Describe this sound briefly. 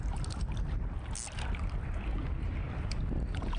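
Wind buffeting the microphone at sea: a loud, steady low rumble, with a couple of brief hisses.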